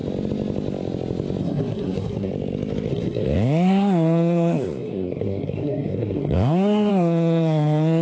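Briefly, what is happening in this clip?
Chainsaw cutting into the trunk of a maple tree.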